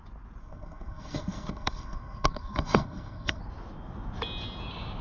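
Irregular light clicks and taps over a faint steady background, with a brief high chirp near the end.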